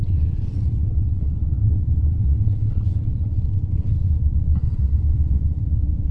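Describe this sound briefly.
Inside the cab of a 2020 Ram 1500 Rebel pickup while it is being driven: a steady low rumble of engine and road noise.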